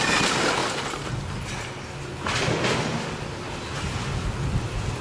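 Brick walls crashing and rubble falling during demolition, in three bursts: near the start (the loudest), about two seconds in, and near the end. A hose spraying water hisses steadily throughout.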